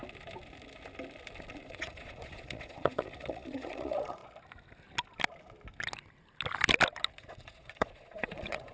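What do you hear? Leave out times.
Water sloshing and gurgling picked up by an underwater camera.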